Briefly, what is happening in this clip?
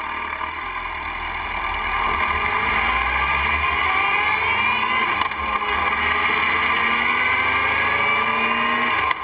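Motorcycle engine and wind noise while riding, with the engine pitch rising and falling through the gears.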